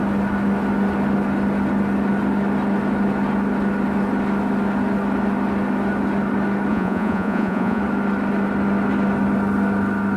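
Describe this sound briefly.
Electric log saw bench with a carbide-tipped (widia) circular blade, driven by a 220 V single-phase motor, running with a steady hum. The blade cuts through branches as the carriage is pushed in.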